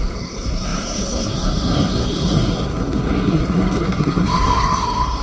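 1/5-scale Arrma Outcast RC truck's electric brushless motor whining at full speed on a dirt road, with tyre and gravel noise. It grows louder about four and a half seconds in as the truck comes back toward the camera.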